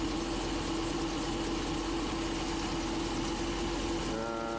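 Ford E450's 6.8-litre V10 idling rough at about 1050 rpm, heard from inside the cab: cylinders 8 and 9 are misfiring while the power balance test has cylinder 5 cut out, so the engine shakes hard. The mechanic suspects restricted exhaust manifold ports are flooding the dead cylinders with fuel. A short steady beep-like tone sounds near the end.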